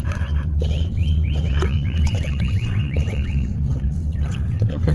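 An animal's high chirping call: a rapid series of about a dozen short, evenly spaced notes, roughly five a second, lasting a couple of seconds. A steady low rumble runs underneath.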